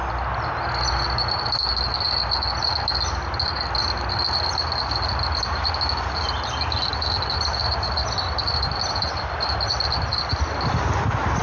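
Steady, high-pitched insect chirring, like crickets, over a constant hiss and low rumble. A few dull low thumps come near the end.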